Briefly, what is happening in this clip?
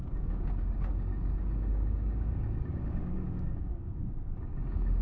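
Tractor-trailer truck's diesel engine running, heard from inside the cab.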